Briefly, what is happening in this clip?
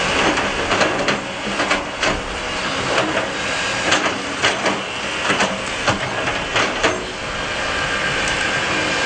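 Heavy tracked earthmoving machinery working: diesel engines running steadily, with frequent sharp metallic clanks and knocks scattered throughout.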